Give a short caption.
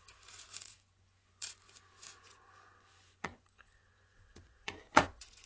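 Small stainless steel chainmail rings clinking and pliers clicking as chainmail is woven by hand: a handful of sharp metallic clicks with light jingling between them.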